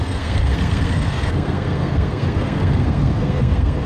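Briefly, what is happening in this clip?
Fire trucks' diesel engines rumbling low and steady as they drive slowly past, with people talking in the background.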